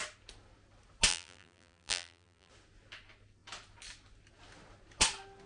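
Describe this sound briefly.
Click-type torque wrench tightening the cylinder head bolts of a Volvo D67C diesel in sequence.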